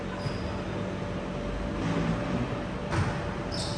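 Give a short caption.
Volleyball play in a large indoor hall: a few ball hits and brief high sneaker squeaks on the court.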